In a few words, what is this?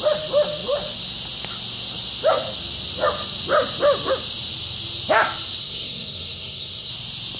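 dog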